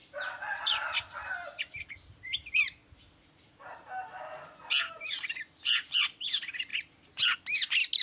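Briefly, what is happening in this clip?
Long-tailed shrike singing hard: a fast, varied chatter of sharp notes and trills broken by short harsh rasping calls.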